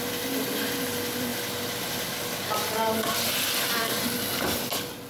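Diced tomatoes sizzling as they sauté in a metal pot, stirred with a wooden spoon. A few sharp knocks of the spoon against the pot come in the second half.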